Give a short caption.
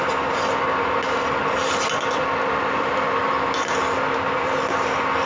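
A steel spoon stirring milk in a stainless-steel pot, with a few sharp clinks as the spoon strikes the pot's side.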